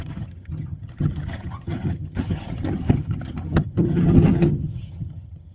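Rummaging in a small plastic cooler: plastic bags crinkling and hard plastic clacking in a string of short knocks, with a louder low thump about four seconds in as the cooler lid is handled.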